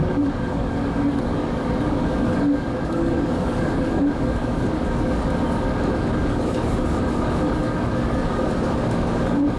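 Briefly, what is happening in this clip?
Inside a moving Metrolink commuter rail passenger car: steady running noise of the train at speed, with a constant hum and a few clicks from the wheels over the track.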